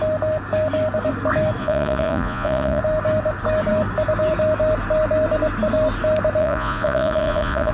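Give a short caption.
Morse code (CW) signal on the 10-metre amateur band, received on a shortwave radio: a steady beep of about 600 Hz keyed on and off in dots and dashes over band hiss.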